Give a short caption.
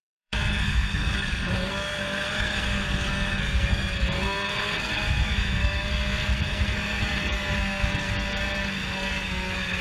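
Motorcycle engine running on the move, its pitch slowly rising and falling with the throttle, under heavy wind rumble on the camera microphone.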